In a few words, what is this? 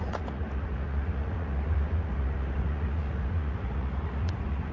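cooler drain plug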